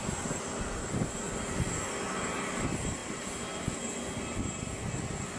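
Steady jet aircraft noise: a constant high whine over an uneven low rumble.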